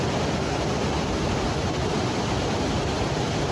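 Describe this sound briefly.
Shallow stream running over rocks and stones: a steady, even rush of water.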